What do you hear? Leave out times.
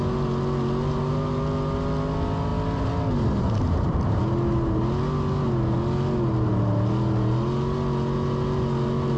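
Dirt-track race car's V8 engine heard from inside the cockpit at racing speed. Its pitch climbs steadily.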